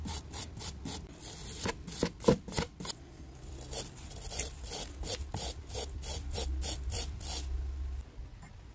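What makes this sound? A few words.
scrubbing brush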